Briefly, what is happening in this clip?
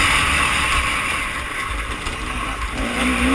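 Motocross bike engine running hard, its pitch repeatedly climbing and dropping as the rider opens and closes the throttle, with heavy wind rushing and buffeting over a helmet-mounted camera's microphone.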